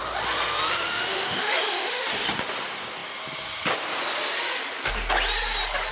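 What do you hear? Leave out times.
Traxxas Hoss RC monster truck's electric motor whining and rising in pitch as it accelerates over concrete.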